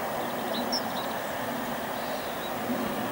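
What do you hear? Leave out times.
Steady vehicle-engine rumble.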